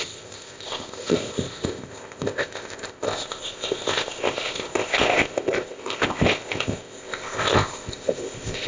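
Thin clear plastic bag crinkling and rustling in irregular bursts as a tractor seat is pulled out of it, busier from about three seconds in.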